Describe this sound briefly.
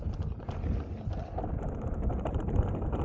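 Mountain bike rolling fast down a dirt and gravel trail: tyres crunching over the surface and the bike rattling and knocking over bumps, with wind rumbling on the helmet-mounted microphone.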